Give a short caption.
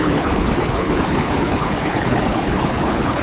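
Small, stony river flowing steadily over pebbles, an even rush of water with no breaks.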